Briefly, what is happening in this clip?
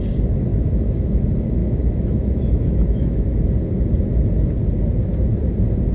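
Steady cabin noise of an Airbus A321 in flight on its landing approach: a loud, even rumble of the jet engines and the airflow, heard inside the cabin from a window seat behind the wing, with faint steady whining tones above it.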